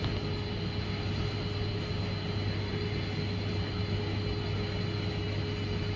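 Steady hum of a large reef aquarium's running equipment: a low constant hum with a couple of faint steady tones above it, over an even soft hiss of circulating water and pumps.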